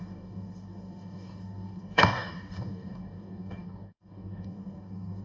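Metal kitchen tongs clinking sharply once against cookware about one and a half seconds in, with a short ringing tail, while spaghetti is lifted and served, then a faint click. A steady low hum runs underneath.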